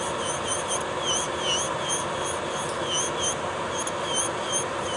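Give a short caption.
Electric nail drill (e-file) running steadily, its bit grinding down a thick layer of gel polish on a fingernail in quick repeated passes.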